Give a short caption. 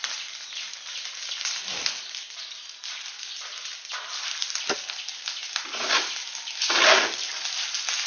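Oil-soaked rubbish pile burning with a dense, steady crackle.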